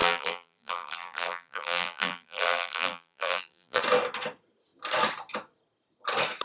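Ratchet wrench being worked back and forth on the bumper bolts, a short burst of metallic clicking with each stroke, about two strokes a second, slowing near the end.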